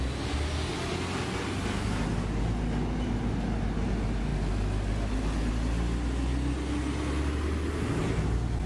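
Heavy diesel truck engine running, a steady low drone under an even wash of noise.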